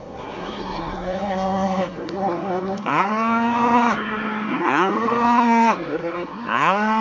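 Beef cattle, black white-faced cows, mooing: about four long calls in a row, some overlapping, from more than one animal.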